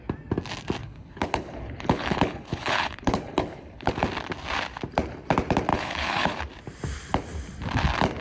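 Red Apple Fireworks Platinum Circus 64-shot aerial finale cake firing: many sharp bangs of shots launching and bursting, often several in quick succession, with stretches of hissing noise between them.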